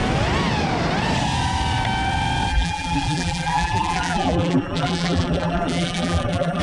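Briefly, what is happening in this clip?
FPV freestyle quadcopter's Xing 2206 1700Kv brushless motors spinning Ethix S4 props and whining, the pitch rising and falling with the throttle.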